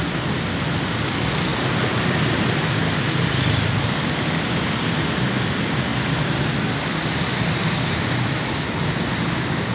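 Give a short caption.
Steady outdoor background noise.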